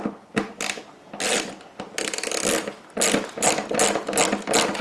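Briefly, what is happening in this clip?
Ratcheting screwdriver clicking in quick runs while driving screws into the refrigerator's plastic dispenser housing.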